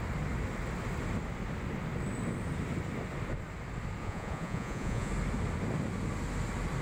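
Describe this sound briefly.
Heavy road traffic heard from above: a continuous rumble of buses, cars and motorcycles passing on a multi-lane road.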